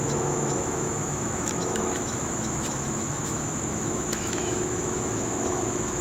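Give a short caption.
Insects droning in one steady, unbroken high-pitched tone, with a faint low hum beneath and a few light clicks.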